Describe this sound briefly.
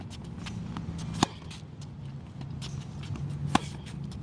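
Tennis balls struck by rackets in a fed hitting drill.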